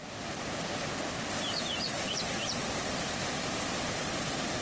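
Steady rush of floodwater pouring through the opened spillway gates of a dam, fading in at the start. A quick run of about six high bird chirps comes between about one and a half and three seconds in.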